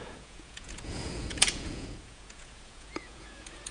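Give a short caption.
A few faint computer mouse clicks over low background noise.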